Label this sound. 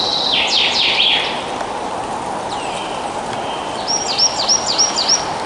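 birds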